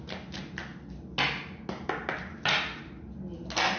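A tarot deck being shuffled by hand: a quick run of card clicks, with a louder slap about every second.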